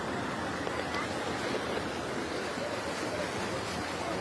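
Ocean surf washing onto the beach: a steady rush of breaking waves.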